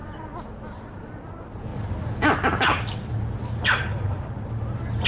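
Vervet monkeys giving alarm calls at a leopard: about five short, sharp calls starting about two seconds in, over faint insect and bird sounds.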